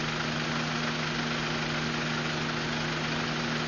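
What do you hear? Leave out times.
Vehicle engine idling with a steady, unchanging hum.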